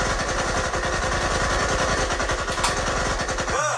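Engine running with a rapid, steady low rumble, played back through speakers, cutting off suddenly just before the end.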